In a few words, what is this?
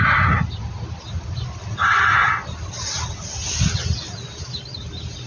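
hoopoe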